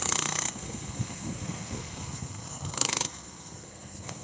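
Motorcycle being ridden: engine running under the rider with wind rush on the microphone, loud for the first second and then dropping off sharply. A short, loud burst of noise comes about three seconds in.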